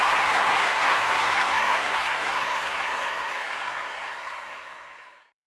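Audience applause that fades away gradually and stops shortly before the end.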